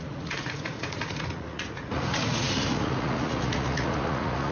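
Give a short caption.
Sodium hydroxide granules poured from a bag into a stainless steel bowl on a kitchen scale: faint scattered ticks of granules striking the metal.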